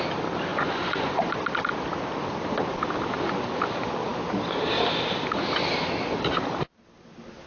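Wind and lake water noise on a kayak-mounted camera's microphone, with scattered small clicks and knocks from gear being handled on the kayak. About six and a half seconds in it cuts off suddenly to near silence.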